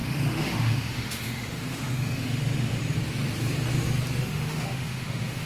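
A steady low mechanical hum, like an engine running.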